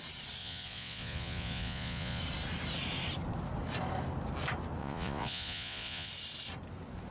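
Aerosol cleaner spray can hissing onto a brake caliper and rotor, washing off spilled brake fluid. One long spray eases off about a second in and stops a couple of seconds later, then a second short blast comes near the end.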